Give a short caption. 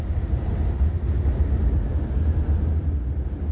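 MTR Island Line metro train running past the platform screen doors, a steady deep rumble of the carriages moving through the station.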